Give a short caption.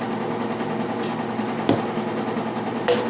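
A steady mechanical hum, with several sharp knocks of plastic baby bottles and caps being handled and set down on a table.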